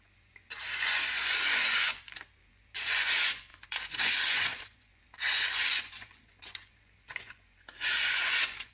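A freshly stropped kitchen knife slicing through a hand-held sheet of printed paper in five separate strokes, each a hissing, rasping cut of about a second, the first one longer. The clean cutting shows a sharp edge.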